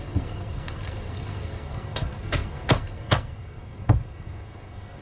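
Heavy cleaver chopping through crispy roast pork belly on the bone against a thick wooden chopping block: about five sharp chops between about one and a half and three and a half seconds in, over a steady low hum.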